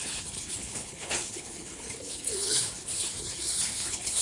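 A dove cooing softly, with brief rustles of drying paddy grains stirred by bare feet.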